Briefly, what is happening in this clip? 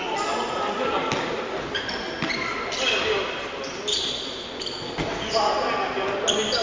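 Futsal ball being kicked and bouncing on a sports hall court during play, with voices calling out, all echoing in the large hall.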